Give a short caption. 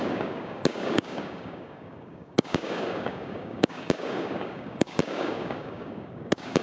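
Magnum Vuurwerk Santa Domingo firework battery firing shot after shot: sharp launch reports and bursting shells with crackling between them.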